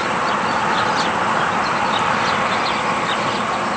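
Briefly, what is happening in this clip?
Steady rushing outdoor background noise with many short, high chirps scattered through it.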